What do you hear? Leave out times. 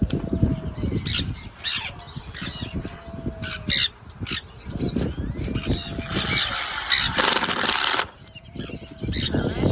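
Parrots squawking and calling again and again, over a low handling rumble from a wire cage being fitted to a wooden beam.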